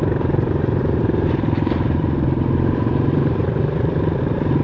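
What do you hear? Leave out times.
A Honda CRF230 dirt bike's single-cylinder four-stroke engine runs at low speed over rough ground.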